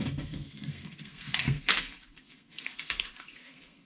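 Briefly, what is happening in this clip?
Electrical cable being handled and pulled up into a breaker panel.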